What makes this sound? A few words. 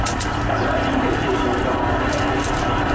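campfire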